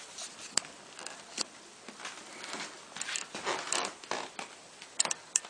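Irregular rustling with light taps and a few sharp clicks, coming thicker in the second half.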